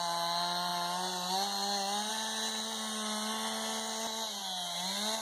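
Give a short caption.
Gasoline chainsaw running at high revs while cutting through a fallen tree trunk, its pitch dropping several times as the chain bogs into the wood and climbing back as it clears the cut.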